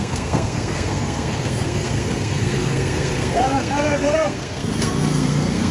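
Street traffic: a motor vehicle engine runs steadily under people's voices, with a short raised voice about three and a half seconds in.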